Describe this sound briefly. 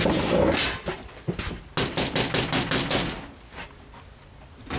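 Footsteps on a wooden porch deck.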